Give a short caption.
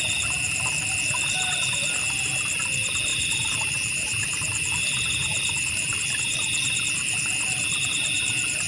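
A chorus of night insects, jangkrik crickets among them, calling together in steady high trills at several pitches.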